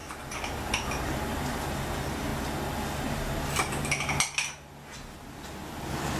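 A metal tablespoon clinking against a cooking pot and sugar container as spoonfuls of sugar are added to tomato sauce: a few scattered clinks, with a cluster about four seconds in and more near the end. Under them, a steady low hum cuts off about four seconds in.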